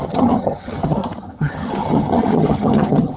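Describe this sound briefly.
Close rustling and handling noise: cloth and blankets rubbing and shifting against a body-worn camera's microphone, with irregular small knocks and scrapes throughout.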